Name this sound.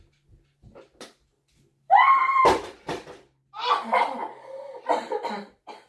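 child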